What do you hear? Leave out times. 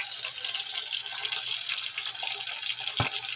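Slices of pork luncheon meat frying in hot oil in a frying pan.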